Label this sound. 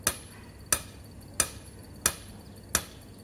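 hammer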